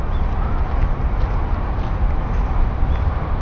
kyu shiba-rikyu gardens, tokyo - helicopter
Tokyo, Japan